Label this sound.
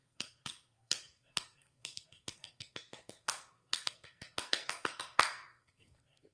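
clicks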